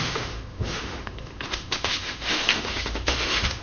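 Cardboard box being opened and its white packing insert handled by hand: irregular rustling and scraping with several short, sharp clicks and knocks.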